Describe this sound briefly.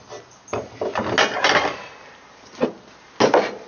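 Workshop handling noises as a rolled copper tube and steel V-blocks are lifted off a wooden workbench: five or so sharp knocks and clatters, with rubbing and scraping between.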